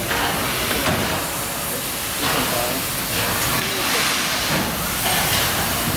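Steam locomotive hissing steam steadily as it moves slowly out of its shed.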